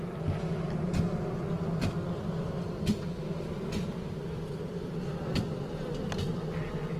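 Honeybee colony in an opened Kenyan top-bar hive, buzzing as a steady low hum, with scattered sharp clicks about once a second.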